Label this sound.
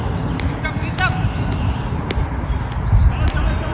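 voices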